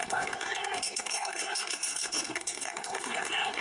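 Crowd of spectators chattering close by, several voices overlapping, with a run of sharp clicks about a second in.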